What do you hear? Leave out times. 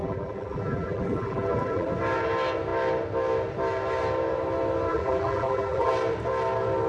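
A train rolls past.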